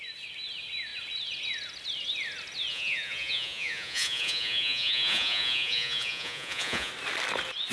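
A songbird singing a long run of quick downward-slurred whistles, repeated over and over, with a thin steady high tone behind it. A few sharp clicks and knocks break in from about four seconds in.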